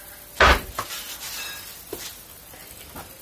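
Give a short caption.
Handling knocks of a blue plastic salt container being taken down from a kitchen wall cupboard and carried to a bowl.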